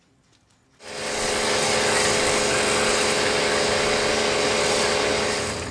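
Pressure washer starting about half a second in and spraying through a foam cannon: a loud, steady hiss of spray over the pump motor's hum, dropping off near the end.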